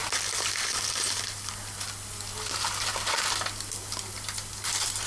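A small packaging bag being worked open and handled, with faint crinkling and rustling and one louder rustle about three seconds in.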